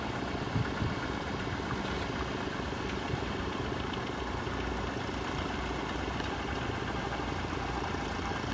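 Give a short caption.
Vintage tractor engines running steadily under load as they pull ploughs, with a few sharp clicks.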